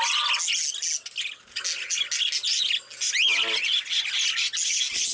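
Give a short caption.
Male budgerigars chattering and warbling nonstop, a dense run of fast high chirps and squawks.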